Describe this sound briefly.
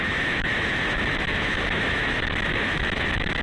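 Loud, steady rushing of engine and wind noise from a moving vehicle, recorded on board.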